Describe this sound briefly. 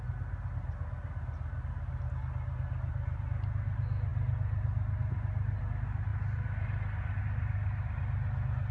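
GEU20 (GE U20C) diesel-electric locomotive approaching at a distance.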